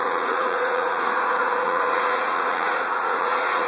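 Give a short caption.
Canister vacuum cleaner running steadily with a constant whine.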